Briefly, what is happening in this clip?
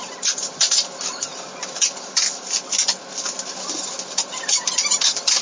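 Household belongings being handled and packed into a suitcase: a run of sharp clicks, knocks and rustling clatter.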